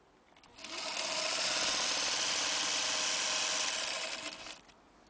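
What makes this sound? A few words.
sewing machine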